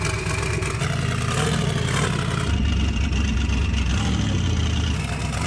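Twin-turbo Ford Windsor V8 engine of an off-road buggy running loudly while the vehicle is driven at low speed, with small rises and falls in revs.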